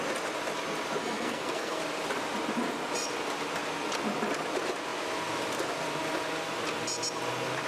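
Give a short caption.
Diesel engines of a tracked excavator and a dump truck running on a construction site, over steady city traffic noise.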